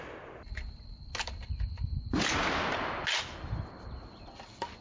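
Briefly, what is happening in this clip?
PTR-91 rifle (an HK91-pattern roller-delayed 7.62×51 battle rifle) fired during its break-in. A few light metallic clacks of the action being handled come first.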